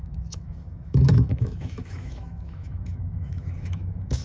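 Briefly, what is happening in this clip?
Small handling sounds at a craft desk: scissors snipping thread and light clicks of tools and paper.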